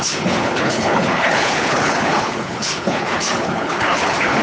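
Steady loud mechanical din of a forging shop's power hammer, with a few sharp metallic clanks as tongs and the hammer work a red-hot steel flange blank.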